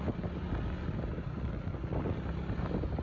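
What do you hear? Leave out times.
Wind buffeting the microphone of a moving vehicle, a loud gusty rush over the steady rumble of the vehicle and road.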